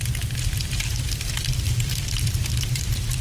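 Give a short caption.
Wood fire crackling in a fireplace: a dense, steady run of small pops and snaps over a steady low rumble.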